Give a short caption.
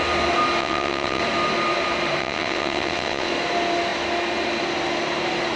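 Steady machinery drone with a rushing noise and a few held tones, like large ventilation fans or equipment running in a big hall.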